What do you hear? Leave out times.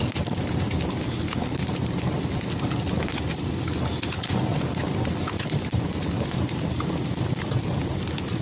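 Knife scoring the skin of a raw pork belly on a wooden cutting board: scattered sharp ticks and clicks, over a steady low hum.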